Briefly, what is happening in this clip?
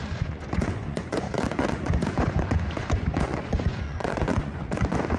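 Fireworks display.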